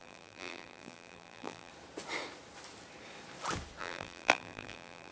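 Soft, heavy breaths of a climber out of breath after a hard boulder problem, a few puffs well spaced apart, with light scuffs and one sharp tap of feet on rock near the end.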